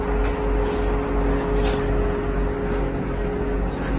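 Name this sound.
clicks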